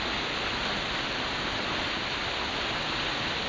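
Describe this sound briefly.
Steady rushing of creek water spilling over rocks in a small cascade.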